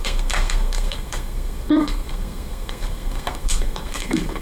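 Biting and chewing a giant macaron with a very hard shell: irregular crisp crunching clicks with pauses between them.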